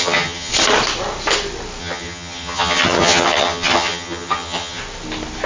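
Brown paper grocery bag rustling and crinkling in short, irregular bursts as a cat moves about inside it, busiest about two and a half seconds in.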